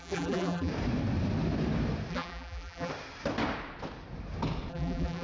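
Skateboard wheels rolling on a plywood mini ramp in a steady rumble, broken by about five sharp clacks as the board and trucks hit the ramp, two of them in quick succession near the middle.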